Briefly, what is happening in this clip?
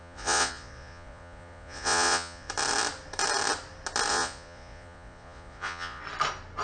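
MIG 250 welder's arc on thin steel exhaust pipe at a low setting of about 17 volts and low wire feed speed. It first strikes in several short sizzling bursts.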